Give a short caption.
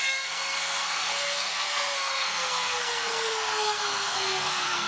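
Compact trim router with a flush-trim bit running at high speed, cutting along a curved wooden edge with a steady whine.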